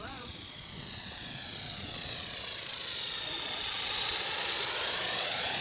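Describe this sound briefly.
Belt CP electric RC helicopter in flight: a high-pitched motor and rotor whine whose pitch wavers up and down as it manoeuvres in the wind.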